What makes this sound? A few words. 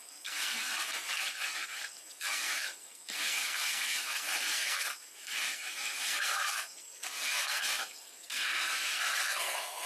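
trowel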